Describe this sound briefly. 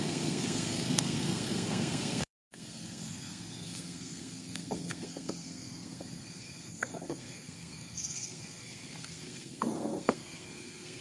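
Outdoor ambience.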